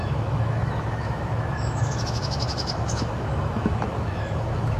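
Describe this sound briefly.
Songbirds calling across a field.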